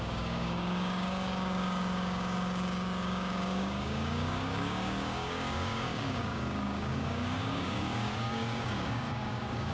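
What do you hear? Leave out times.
A Chrysler 300 sedan's engine revving through a burnout with its rear tyres spinning and smoking.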